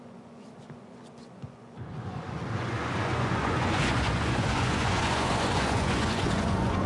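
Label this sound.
car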